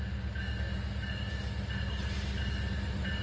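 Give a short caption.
Norfolk Southern diesel freight locomotive approaching with a grain train.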